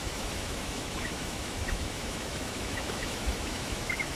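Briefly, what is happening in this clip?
Streak-eared bulbuls calling.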